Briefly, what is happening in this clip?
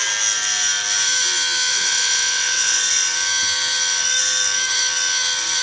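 Dremel rotary tool with a metal grinding wheel spinning up to a steady high whine and grinding the edge of a lawnmower blade with a hiss.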